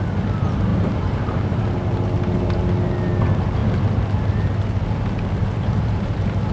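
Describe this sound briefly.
Steady low mechanical drone, an engine-like hum that holds the same pitch throughout, over a rough outdoor haze, with a few faint short gliding chirps and ticks above it.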